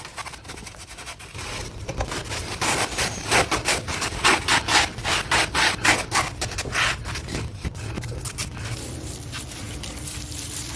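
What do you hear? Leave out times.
Gloved hands handling and scraping the old wooden boards of an ice cream freezer lid, with scattered light knocks.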